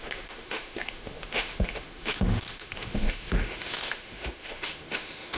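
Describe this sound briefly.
Close-up chewing and biting of crisp deep-fried batter on a haddock fillet, with many short crunchy clicks.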